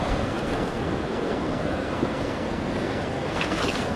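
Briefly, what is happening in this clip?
Steady rushing noise of a flowing river, mixed with wind buffeting the microphone. A few brief rustles and knocks come through as the angler moves along the brushy bank.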